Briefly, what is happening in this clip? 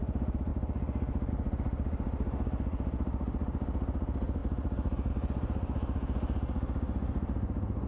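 Motorcycle engine running under way.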